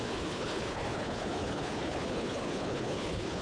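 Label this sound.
waterfall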